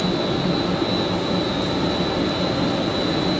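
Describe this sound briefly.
PVC sheet extrusion line running: a steady mechanical hum of its motors and calender rolls, with a constant high-pitched whine over it.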